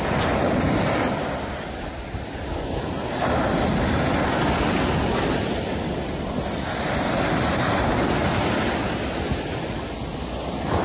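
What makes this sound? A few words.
ocean waves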